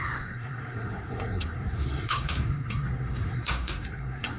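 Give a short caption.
Clicker torque wrench clicking in three quick pairs as it reaches its set torque, about 20 lb-ft, on the connecting rod cap bolts of a Hyundai Xcent engine.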